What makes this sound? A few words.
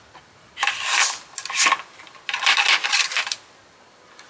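rifle handling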